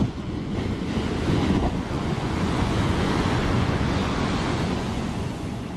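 Big ocean surf breaking and rushing on the shore, with wind buffeting the microphone; the wash eases off near the end.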